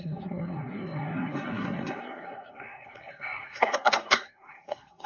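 A rooster crows for about two seconds. A little past the middle comes a quick run of sharp metal clanks, the loudest sounds here, as a hand tool strikes the rusty steel rear axle of a truck.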